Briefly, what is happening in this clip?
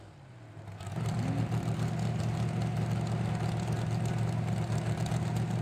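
Modified pulling tractor engine run at full throttle, pulling a weight-transfer sled: its pitch climbs at the launch and steps up again, holds high.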